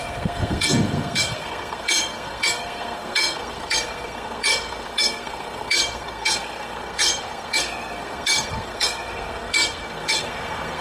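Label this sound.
crossing bell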